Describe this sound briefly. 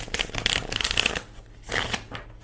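Tarot deck being shuffled by hand: a few single card taps.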